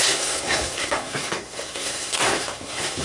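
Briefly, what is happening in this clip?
Bubble wrap and packing material being handled as resin model kit parts are unpacked: irregular rustling with a few sharper clicks and taps.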